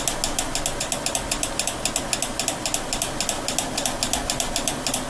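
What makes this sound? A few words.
computer mouse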